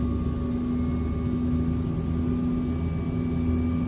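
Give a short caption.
Steady cabin noise of a jet airliner in descent: a continuous low rumble of engines and airflow with a constant hum.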